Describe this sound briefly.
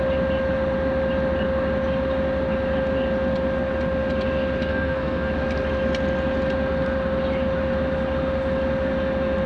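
TEP70BS diesel locomotive idling with a steady low rumble and whine.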